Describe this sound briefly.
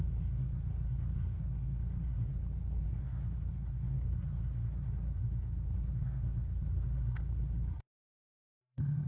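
Honda Civic Si's 2.4-litre K24 four-cylinder, fitted with a catless downpipe and a Yonaka 3-inch exhaust, heard from inside the cabin under way.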